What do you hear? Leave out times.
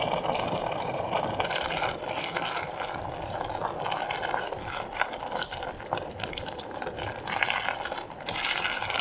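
Shredded chicken cooking wet in a pot.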